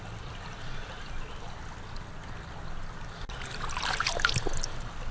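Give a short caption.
Shallow creek water trickling and splashing around a landing net held in the water.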